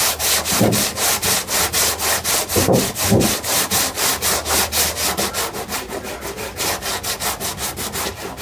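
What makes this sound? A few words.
sandpaper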